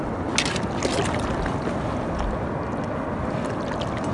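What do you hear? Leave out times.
Shallow creek water running and trickling over rocks.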